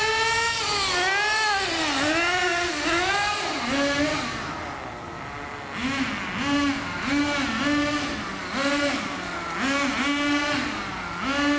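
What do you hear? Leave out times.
The motor of a 1/10-scale RC car revving as it is driven, a pitched whine that rises and falls with the throttle.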